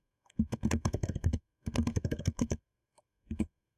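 Typing on a computer keyboard: two quick runs of keystrokes with a short break between them, then a few single key presses near the end.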